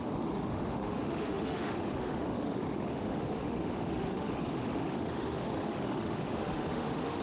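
Ocean surf breaking and washing up the beach in a steady rush, with wind on the microphone.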